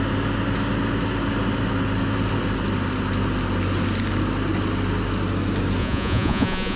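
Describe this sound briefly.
John Deere tracked feller buncher's diesel engine and hydraulics running steadily under load while its disc saw head cuts and fells a tree.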